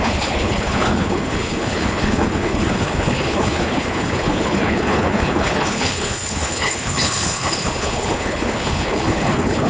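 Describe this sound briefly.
Double-stack intermodal freight cars rolling past close by, with steady wheel-on-rail noise and a rhythmic clatter over the rail joints. Thin high-pitched wheel squeal comes and goes several times.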